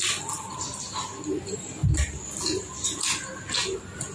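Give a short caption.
Close-up eating sounds: a man chewing with wet mouth clicks and lip smacks in an irregular run, while his fingers work rice and chicken on a plate.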